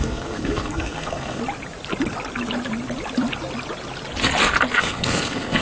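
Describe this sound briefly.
Shallow river water lapping and trickling against a canoe's hull at a gravel shore.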